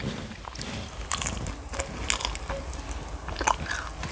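A person chewing and biting food close to the microphone, with scattered small crunches and clicks; a deep-fried wonton is bitten near the end.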